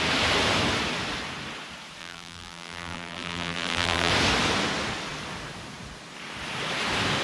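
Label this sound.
ocean waves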